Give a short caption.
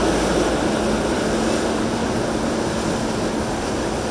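Boat engines running steadily with the wash of water, a low even hum underneath.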